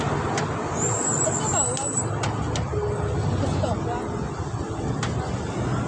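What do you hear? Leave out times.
Steady street traffic from motor vehicles on a busy road, with people's voices mixed in.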